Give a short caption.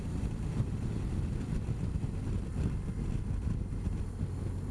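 Touring motorcycle riding at road speed: wind buffeting on the bike-mounted camera's microphone over a steady engine hum and tyre noise, with no gear changes or revving.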